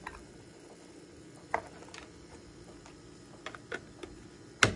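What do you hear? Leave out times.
Scattered small clicks and ticks of ice cubes cracking and settling in a ceramic mug of apple cider.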